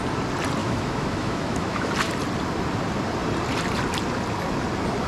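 Tirthan River, a mountain river with a strong current, rushing steadily, with a few faint ticks.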